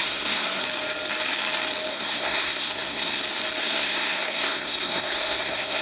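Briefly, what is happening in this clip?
Flux-core MIG welding arc from a Bestarc multiprocess welder at a low setting.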